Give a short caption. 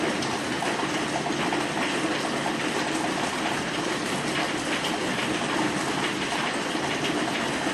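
Steady rain falling outside a window, an even, unbroken patter.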